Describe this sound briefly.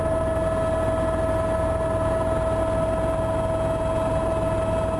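Helicopter in flight, heard from inside the cabin: a steady drone with a constant whine over it.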